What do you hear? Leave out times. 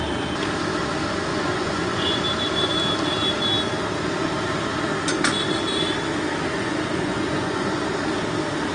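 Jilapi deep-frying in a large wok of hot oil: a steady sizzling hiss. A few short high-pitched beeps cut in.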